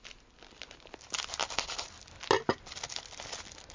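Plastic bag crinkling and rustling in the hands as its knot is worked open, with a sharper crackle about two and a half seconds in.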